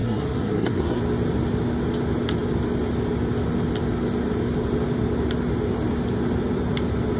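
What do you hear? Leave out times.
Oil furnace firing, its burner and blower giving a steady drone with a constant hum.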